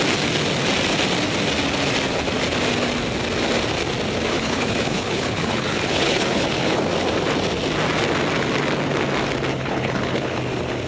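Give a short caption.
Honda CBR954RR's inline-four engine running at track speed, heard onboard through heavy wind noise on the microphone.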